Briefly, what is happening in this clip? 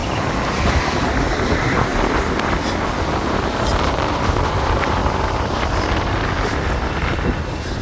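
Steady city road traffic noise from a busy avenue, cars and trucks passing.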